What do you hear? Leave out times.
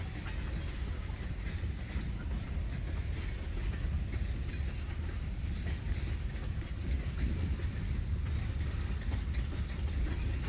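Freight train cars rolling past at close range: a steady rumble of steel wheels on the rails with wheel clatter over the rail joints.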